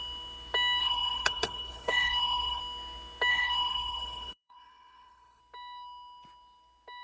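BMW E39 warning gong bonging over and over with the door open and the key in the ignition, one fading bong about every second and a third. Two light clicks come about a second in; the level drops away sharply about four seconds in, and two fainter bongs follow near the end.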